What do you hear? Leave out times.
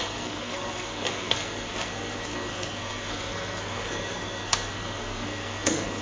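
Small screws being refitted into a laptop's hard-drive bay with a hand screwdriver: scattered light clicks and ticks of metal on the plastic chassis.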